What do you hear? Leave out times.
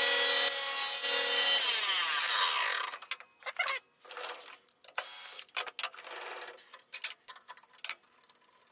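Clicks and rattles of metal parts and hand tools as a wobble dado blade is taken apart and adjusted on a table saw arbor.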